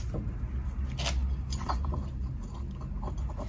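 Light metallic clicks and a short scrape as a rocker arm and its shaft are worked by hand out of an aluminium ATV cylinder head. The sharpest click comes about one and a half seconds in, over a steady low hum.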